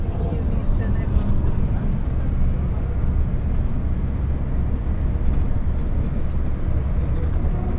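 Steady low rumble of a city bus under way, heard from inside the passenger cabin: engine and road noise, with faint passenger voices in the background.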